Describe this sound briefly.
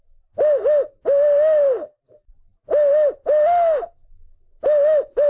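Owl hooting in a loud, evenly repeating pattern: a short double hoot followed at once by a longer hoot that rises and falls.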